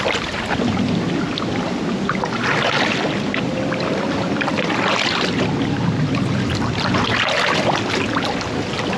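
Packraft being paddled along a calm river: the paddle blades swish through the water, with three louder strokes a couple of seconds apart over a steady wash of water and air noise.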